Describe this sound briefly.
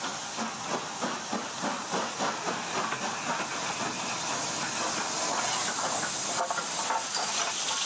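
Steam locomotive working under steam.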